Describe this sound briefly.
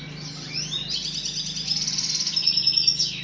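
A small caged songbird singing.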